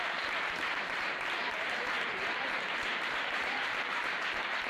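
Steady, loud applause at a flamenco curtain call, the audience and the performers on stage clapping together.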